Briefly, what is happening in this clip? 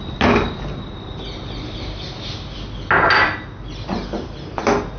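A spoon knocking and scraping against a kadai as lumps of jaggery go into tamarind pulp and are stirred in. There are a handful of scattered knocks.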